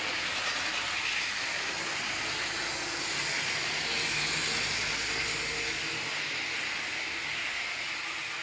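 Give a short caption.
H0-scale model train running on the layout, its small electric motor and wheels on the track giving a loud, steady whirring hiss.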